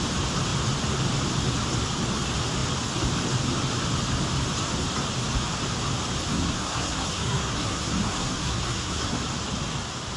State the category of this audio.
Sound effects > Natural elements and explosions